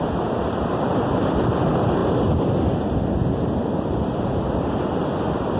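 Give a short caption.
Lake Michigan waves breaking on a sandy beach.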